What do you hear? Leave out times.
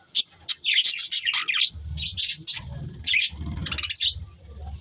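A flock of budgerigars chirping and chattering.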